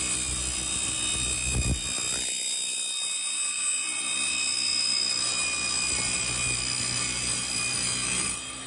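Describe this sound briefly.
Ryobi 18V cordless 184 mm mitre saw with a carbide-tipped metal-cutting blade. The motor is winding down.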